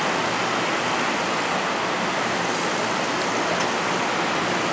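Steady outdoor background noise, an even rushing hiss with no distinct events.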